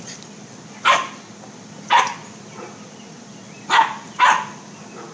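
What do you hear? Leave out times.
Dog barking: four sharp single barks, the last two close together.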